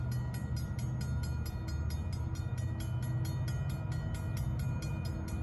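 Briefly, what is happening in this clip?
Railroad grade-crossing warning bell ringing steadily as a diesel freight train approaches, its low rumble growing gradually louder.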